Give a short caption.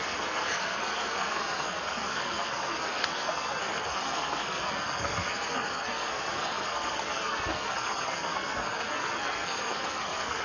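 Small rocky stream running steadily over rocks and boulders. A few short low thumps come through.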